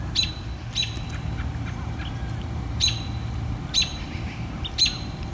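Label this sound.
bird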